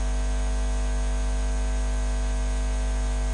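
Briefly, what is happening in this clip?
Steady electrical mains hum with a faint hiss.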